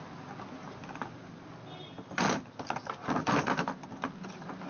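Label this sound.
circuit board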